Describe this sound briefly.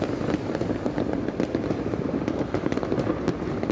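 Many fireworks and firecrackers going off at once: a dense, unbroken crackle of overlapping pops and bangs.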